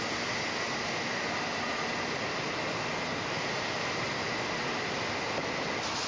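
Loud, steady fruit-processing machinery noise with a thin high whine running through it. Near the end the whine stops and a brighter hiss takes over.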